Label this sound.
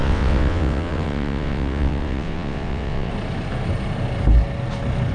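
loader engine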